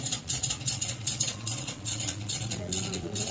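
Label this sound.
computer mouse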